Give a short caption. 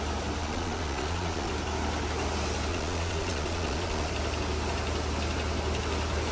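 Tractor diesel engine driving a paddy thresher, running steadily under load: a constant low engine hum under the thresher's steady noise as paddy is fed in.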